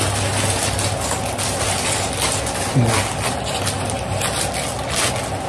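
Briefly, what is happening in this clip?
Packaging being opened and handled: a few light clicks and rustles over a steady low hum.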